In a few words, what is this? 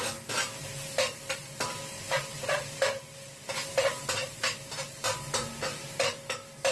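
stir-frying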